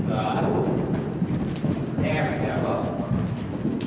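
Hoofbeats of a horse cantering over a small jump on soft indoor-arena footing: irregular dull knocks as it takes off, lands and canters away.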